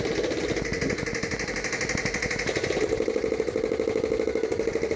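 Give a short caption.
Airsoft guns firing on full-auto.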